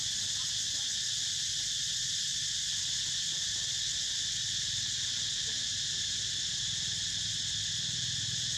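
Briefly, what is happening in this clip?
A dense chorus of insects droning steadily at a high pitch, unbroken and even in level.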